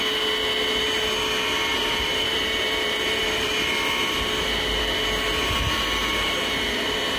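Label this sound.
vacuum cleaner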